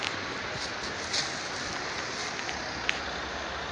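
City street ambience: a steady hiss of road traffic noise, with a few light clicks.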